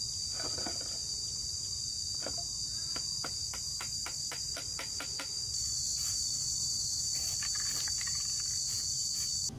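Loud, steady, high-pitched shrill of insects in the surrounding forest, cutting off suddenly near the end. In the middle, a quick run of about ten sharp knocks.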